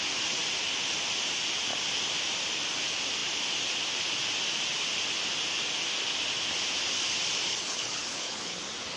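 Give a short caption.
Water pouring over a low concrete weir and churning in the pool below.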